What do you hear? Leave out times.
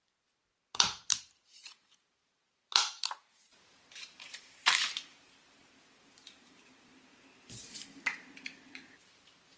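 Sliding-blade paper trimmer cutting card stock: groups of short, sharp slicing strokes and clicks as the blade runs along the rail, with paper handled between cuts.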